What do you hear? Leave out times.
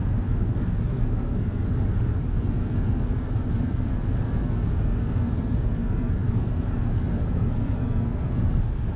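Steady road and engine noise inside the cabin of a Suzuki Hustler kei car driving through a long road tunnel: an even, low rumble with no change in pitch.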